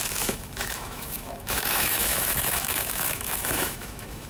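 Close-up eating sounds: chewing, and a spoon scraping and scooping rice on a plate, heard as irregular crackly rustling bursts that are loudest around the middle.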